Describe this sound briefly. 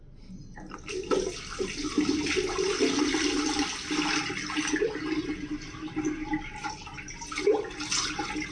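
Running water with hands splashing it onto the face, rinsing off shaving lather, in irregular splashes.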